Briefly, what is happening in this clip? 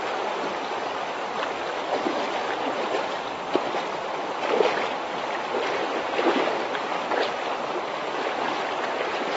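Open river water flowing past a snowy bank.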